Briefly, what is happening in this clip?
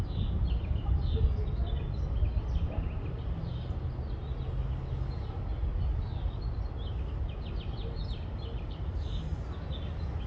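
Birds chirping over and over in many short high chirps, over a steady low outdoor rumble.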